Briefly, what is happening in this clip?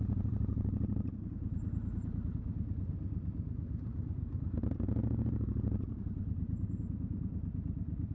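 Triumph Scrambler 1200 XC's parallel-twin engine running under way.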